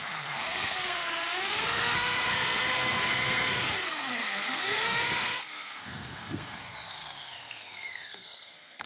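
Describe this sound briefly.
Electric drill with a masonry bit boring into a plaster wall.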